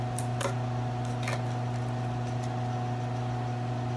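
A steady low hum with a few light clicks in the first couple of seconds, from a plastic paint cup and its lid being handled.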